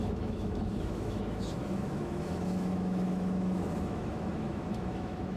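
Steady engine and tyre noise heard from inside a moving car's cabin, with a low hum that swells for about a second midway.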